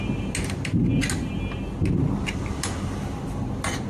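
Small metal hex key clicking against a screw and the metal bracket under an e-bike battery's controller, as the screw is loosened to close the gap between controller and battery. Scattered sharp clicks come at uneven intervals, with two dull knocks about one and two seconds in.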